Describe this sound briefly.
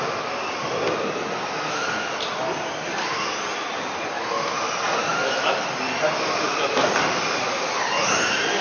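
Several electric RC racing cars' motors whining, their pitch repeatedly rising and falling as the cars accelerate and brake around the track, with many whines overlapping.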